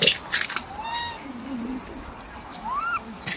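Macaque calls: two short arched coos, the second rising and then falling in pitch. Between them come a few sharp clicks and some low wavering sounds.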